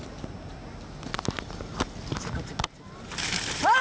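Leaves and twigs crackling in a run of sharp snaps as someone pushes into a bush. Near the end comes a rising rustle, then a loud voice shouting.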